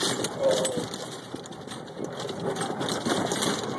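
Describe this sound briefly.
Golf cart driving over grass: its motor running steadily, with frequent knocks and rattles from the cart jolting over the ground.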